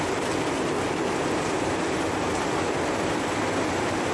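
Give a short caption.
Steady heavy rain, an even hiss of falling water.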